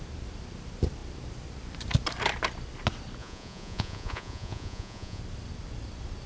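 Outdoor background noise with a faint, steady, high insect drone and a few sharp clicks and knocks scattered between about a half and four and a half seconds in.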